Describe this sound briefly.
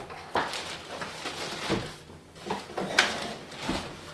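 Clear plastic packaging crinkling and rustling as it is pulled off a boxed portable power station.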